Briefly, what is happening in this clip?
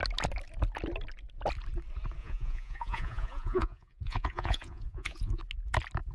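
Sea water splashing and gurgling around a camera dipped in and out of the surface beside a boat, in many irregular splashes over a steady low rumble.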